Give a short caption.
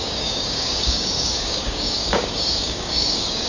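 Cicadas buzzing in a steady high drone that swells and fades in patches.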